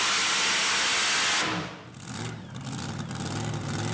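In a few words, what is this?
tractor engine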